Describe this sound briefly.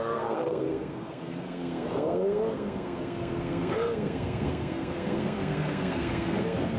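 Outboard motor of an inflatable rescue boat revving up and down in the surf, its pitch swooping up and falling back several times, over the hiss of breaking waves.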